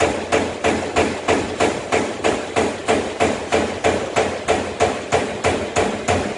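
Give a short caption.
Amada EM2510NT AC-servo-driven CNC turret punch press punching holes in sheet metal.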